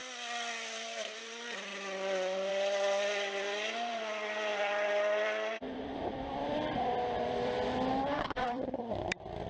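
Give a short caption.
WRC Rally1 cars' turbocharged engines at high revs passing on a gravel stage in several separate runs, the engine note dropping and climbing sharply with throttle and gear changes.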